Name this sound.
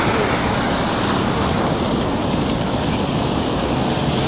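wet road traffic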